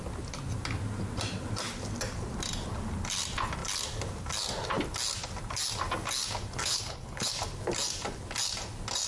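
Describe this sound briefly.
Ratchet wrench tightening the timing belt tensioner bolt.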